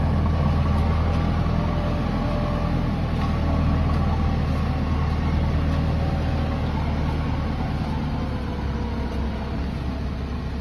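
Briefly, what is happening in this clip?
John Deere farm tractor's diesel engine running steadily under load as it pulls a loaded trailer at low speed.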